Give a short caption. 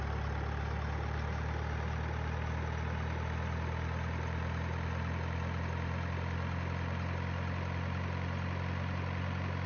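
A large vehicle engine idling with a low, steady drone.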